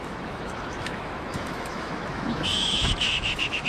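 River water running steadily. About two seconds in, a high, pulsed chirring starts, around eight pulses a second, and runs to the end.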